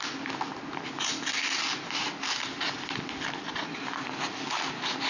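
Spyderco Cricket folding knife blade slitting open a paper envelope: a run of short scratchy cutting and crinkling strokes, with a couple of longer tearing swishes.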